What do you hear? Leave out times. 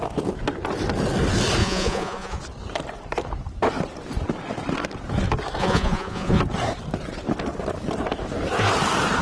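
Hockey skate blades scraping and carving on ice, with a few sharp clicks of sticks on the puck.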